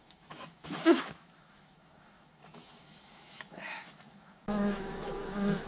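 A flying insect buzzing close to the microphone. It passes with a brief falling buzz about half a second in, then hovers with a steady buzz from about four and a half seconds in.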